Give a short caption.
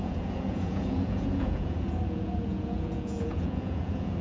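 Caterpillar 320D2 hydraulic excavator's diesel engine and hydraulics working under load, heard from inside the cab. The pitch of the hum shifts as the boom swings and the bucket dumps soil and digs.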